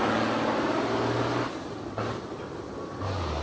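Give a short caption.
Large Fendt farm tractor's diesel engine pulling away and accelerating under heavy load, heard in several short cut-together passes. The engine pitch climbs as it speeds up.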